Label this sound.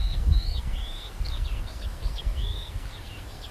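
songbird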